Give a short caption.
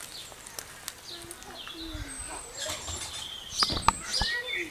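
Small birds chirping and singing on and off.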